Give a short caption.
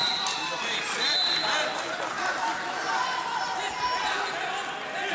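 Echoing gym-hall crowd chatter and voices, with several short shrill referee whistle blasts.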